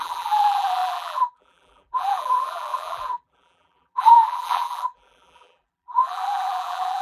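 Glass bottle partly filled with water, blown across its mouth five times, each blow a breathy tone whose pitch wavers a little. The water leaves only a small air space, so the bottle sounds as a Helmholtz resonator with little air to resonate.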